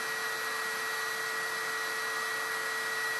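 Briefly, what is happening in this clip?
Hydraulic pump of a Lesu Kobelco SK500 LC RC excavator running with a steady, unchanging whine and hiss, as fresh hydraulic fluid is fed into its tank by syringe.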